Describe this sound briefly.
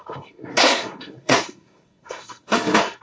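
15-16 Upper Deck Series 2 hockey card packs being taken out of their tin, set down and torn open: irregular crinkling of the pack wrappers.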